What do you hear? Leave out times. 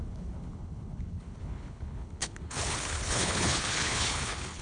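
Thin plastic bag crinkling and rustling as a cat shifts inside it, in several bursts.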